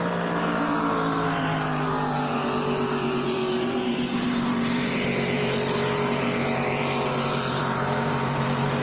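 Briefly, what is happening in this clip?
Ski race boat's engine running flat out as it passes.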